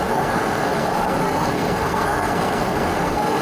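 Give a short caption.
Long train of empty coal gondola wagons rolling past at steady speed, with a loud, continuous rumble and clatter of wheels on rails and some wheel squeal.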